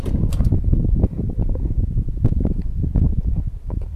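Wind buffeting the microphone in an uneven low rumble, with scattered knocks and slaps as a freshly landed eeltail catfish thrashes on the boat's deck.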